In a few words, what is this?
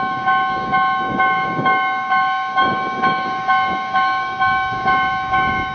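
crossing bell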